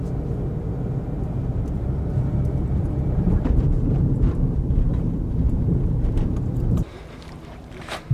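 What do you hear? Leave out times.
A car driving, with a steady low engine and road rumble heard from inside the cabin.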